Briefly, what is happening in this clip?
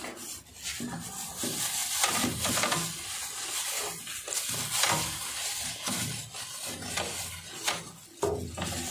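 A wet cloth scrubbing and wiping a clear plastic refrigerator door shelf, in irregular back-and-forth rubbing strokes.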